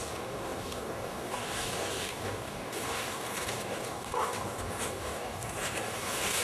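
Handling noise from hammock suspension gear: nylon webbing and the hammock bundle rustling and scraping, in irregular short bursts, with one sharper, louder sound about four and a half seconds in.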